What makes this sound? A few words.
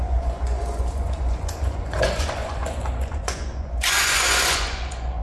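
cordless drill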